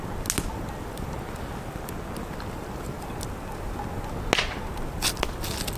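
A few sharp, short clicks: a quick double click about half a second in, then two single louder ones about four and a half and five and a half seconds in.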